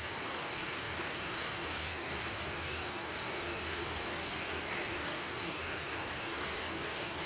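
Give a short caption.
A steady chorus of crickets trilling, high-pitched and unbroken.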